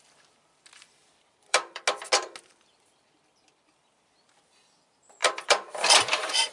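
Two attempts to start the Ransomes Matador mower's JAP engine. Each is a second or two of rattling mechanical clatter as the engine is turned over, and it does not catch and run.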